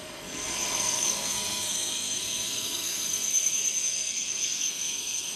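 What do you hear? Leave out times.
Eisele automatic circular saw running through repeated cutting cycles on metal stock.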